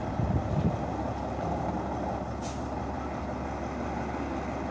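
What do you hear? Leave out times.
Semi tractor's diesel engine running as the truck drives across a gravel lot.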